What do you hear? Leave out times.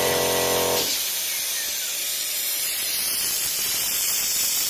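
Small 800 W milling spindle and machine motors running with a steady whine while cutting aluminium.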